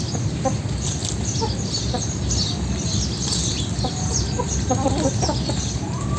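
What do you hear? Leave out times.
Domestic hens clucking.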